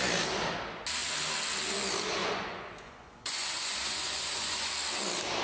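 Handheld power drill running in three bursts of about two seconds each, with short pauses between. The second and third bursts tail off as the trigger is let go.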